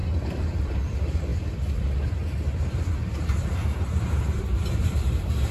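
Freight train's tank cars and covered hopper cars rolling past: a steady low rumble of steel wheels on the rails.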